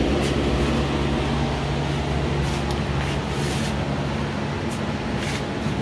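Steady hum of running workshop machinery: a low drone with several held tones underneath, and a few short high hisses of air.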